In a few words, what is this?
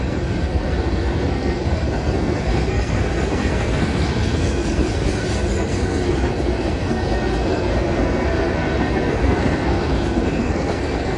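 freight train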